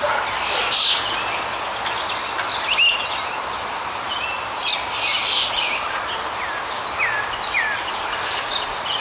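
Several small songbirds chirping and calling, with quick falling whistles among the chirps, over a steady outdoor hiss.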